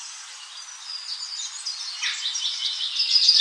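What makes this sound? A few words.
songbird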